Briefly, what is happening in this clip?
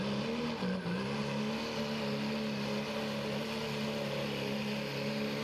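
Pro stock diesel Dodge Ram pickup at full throttle pulling a weight-transfer sled.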